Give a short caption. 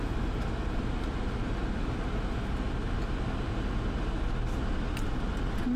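Steady hum and rushing noise of a parked car running, heard inside the cabin.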